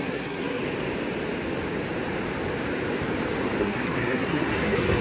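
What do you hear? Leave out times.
Ocean surf breaking on a sandy beach.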